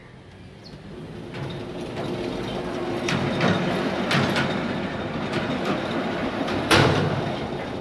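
Small single-cylinder engine driving a construction hoist winch. It runs and grows louder over the first few seconds, with a series of sharp metal clanks, the loudest about a second before the end.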